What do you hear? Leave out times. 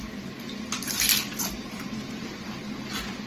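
Eating and handling hard taco shells at a table: scattered crunches, crackles and rustles.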